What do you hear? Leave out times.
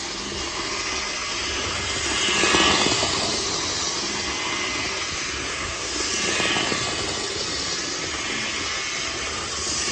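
H0-scale Roco model of a class 215 diesel locomotive pulling two freight wagons round a circle of track: a steady whirr of its small electric motor and wheels on the rails.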